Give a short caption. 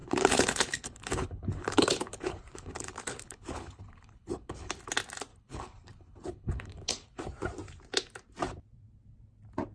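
Fluffy clay slime being squished, kneaded and stretched by hand, squelching in irregular bursts with many small crackling bubble pops.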